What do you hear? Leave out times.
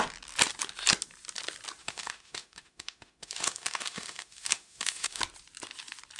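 Foil Pokémon booster packs and a clear plastic card wrapper crinkling as they are handled, in irregular bursts of crackle with short pauses between.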